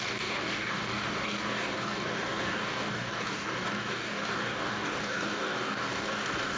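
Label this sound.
food processor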